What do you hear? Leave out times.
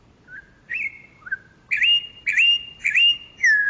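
Campo troupial (corrupião) singing loudly: clear whistled notes and downslurred whistles, broken by fast runs of rapidly repeated notes and a few harsh, rasping calls.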